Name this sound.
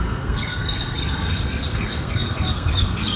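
bird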